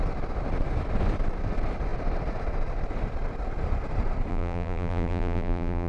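Motorcycle riding up a ghat road: steady engine and road noise under heavy wind rumble on the riding microphone.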